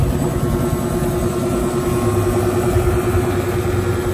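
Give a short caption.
Electric motor assembly of an all-electric Ford F-150 conversion running under the open hood. It gives a steady hum with a constant mid-pitched whine over a low rumble.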